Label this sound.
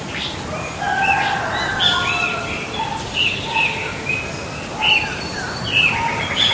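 birds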